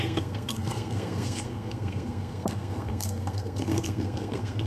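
Close-miked chewing of pani puri, the crisp puri shells crackling and crunching in the mouth, with a sharper crack about two and a half seconds in.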